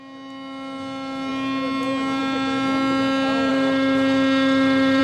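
A steady pitched hum with many overtones, fading in from silence and growing louder, with faint voices behind it.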